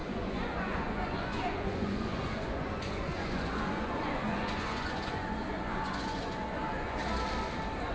Taipei EXPO Park, Taiwan - Soundwalk
Walking through the bazaar, Various shops voices, Binaural recordings, Zoom H4n+ Soundman OKM II